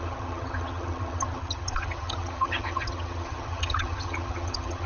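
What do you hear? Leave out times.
Small birds pecking and cracking sunflower seeds at a feeder.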